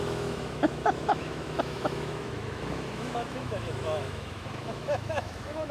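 Scooter engines running as the riders pull away from a stop, the engine note shifting in pitch partway through. A few brief voice sounds come about half a second in.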